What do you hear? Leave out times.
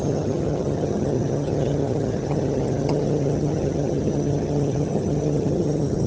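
Steady low outdoor rumble on a shell beach, with a faint steady high-pitched whine above it.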